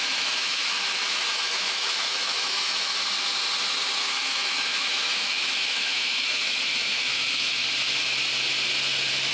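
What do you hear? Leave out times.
Raimann KR 310E multi-rip saw running with its blades spinning, a steady loud machine noise with a strong high hiss.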